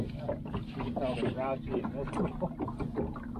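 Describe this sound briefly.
People talking, the words indistinct, over a steady low hum.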